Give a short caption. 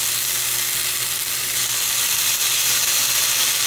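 Greens, onions and peppers sizzling in a nonstick frying pan while being stirred with a wooden spoon, with a few sharp knocks of the spoon against the pan.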